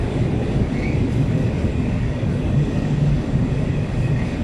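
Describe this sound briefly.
Container wagons of a freight train rolling past on the rails: a steady heavy rumble of wheels on track.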